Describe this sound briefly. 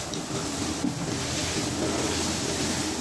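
Light clinks of chopsticks and bowls while eating noodles, over steady rushing background noise with a low hum.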